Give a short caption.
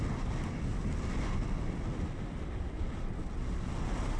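Airflow buffeting the camera's microphone in paraglider flight: a loud, steady rumble that swells and fades.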